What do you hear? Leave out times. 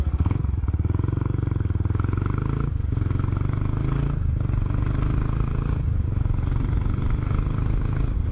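Kawasaki Estrella BJ250A's four-stroke single-cylinder engine and exhaust running under way.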